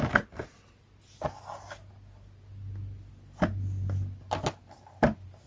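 Die-cast toy car blister packs, cardboard backing with clear plastic bubbles, being handled: a series of sharp clicks and taps as the packs are set down, picked up and turned over, with a low rumble near the middle.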